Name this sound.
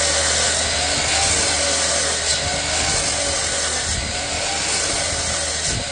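miter saw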